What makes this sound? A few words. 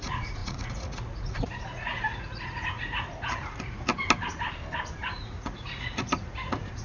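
chisel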